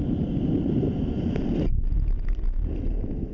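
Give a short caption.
Sea surf and water sloshing around a handheld camera at the waterline, a steady low rumbling wash with wind buffeting the microphone. A few sudden loud splashes break through.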